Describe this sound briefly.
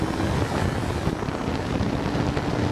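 Wind noise buffeting the microphone of a Yamaha YZF-R3 at speed, over its 321 cc parallel-twin engine.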